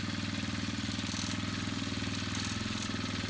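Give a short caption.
Restored Scott Bonnar Model 38 lawn edger's small petrol engine running steadily.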